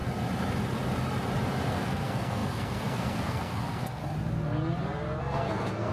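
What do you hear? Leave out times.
Car engine running hard under acceleration.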